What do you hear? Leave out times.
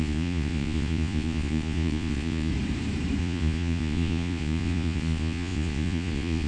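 Steady low rumble inside the cabin of a Boeing 777-300ER taxiing after landing.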